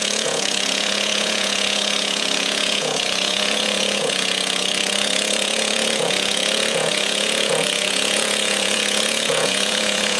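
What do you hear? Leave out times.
Ford garden tractor's engine running flat out under load as it drags a pulling sled.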